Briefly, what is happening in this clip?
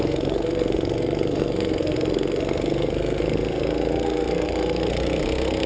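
Go-kart engine running under throttle, its pitch rising and falling as the driver speeds up and slows.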